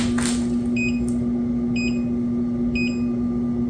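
Red light therapy bed's control panel giving short, quiet high beeps about once a second, the end-of-session countdown in the last seconds before the bed shuts off, over the steady low hum of its running cooling fans.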